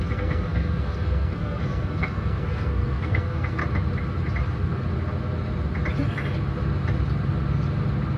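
Steady low hum of a moving vehicle: engine and road noise. Small, light clicks or rattles come through it now and then.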